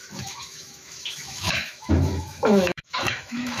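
Knife cutting red onion on a wooden chopping board, a few light chops, then a loud pitched call that falls in pitch and stops abruptly about three seconds in.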